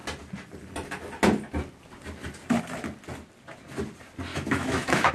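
Bengal kitten moving and pawing on a carpeted cat-tree perch: irregular scuffs, taps and rustles, with a few louder ones about one and a half seconds in and near the end.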